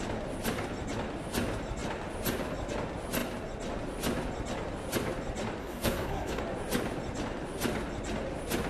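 Steam mill engine running steadily, its valve gear giving a sharp click about once a second, in time with the engine's slow revolutions, over a steady mechanical hum.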